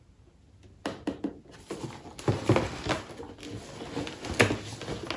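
Cardboard advent-calendar box being handled as a door is opened and a small candle taken out: irregular scratches, taps and rustles, starting after about a second of near quiet.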